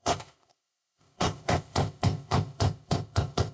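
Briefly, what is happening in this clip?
Ball-peen hammer tapping a steel pin punch to drive the alignment pins out of a Stihl MS 660 chainsaw crankcase.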